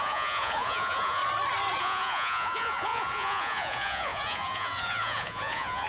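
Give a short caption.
Spectators shouting and cheering on cross-country runners, many voices overlapping with no break.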